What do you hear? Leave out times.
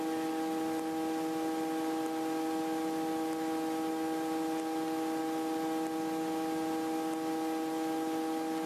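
Steady, unchanging droning tone over hiss, as heard in a helicopter's intercom audio between the pilot's remarks. It cuts in and out abruptly at its ends.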